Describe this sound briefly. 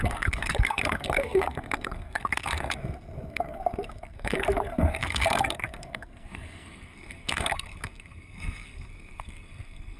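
Sea water splashing and gurgling around a camera at the waterline, coming in irregular bursts as waves wash over it and it dips under and back out.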